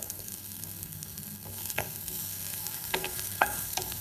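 Chopped onions and green chillies sizzling in hot oil in a nonstick pan, stirred with a wooden spatula that knocks against the pan a few times. The sizzling grows a little louder about one and a half seconds in.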